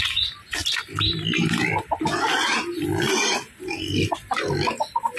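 Duroc and Large White cross pigs grunting, in a run of short, rough calls with brief gaps between them.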